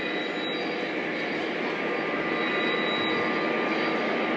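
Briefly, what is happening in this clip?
Model train running past on track.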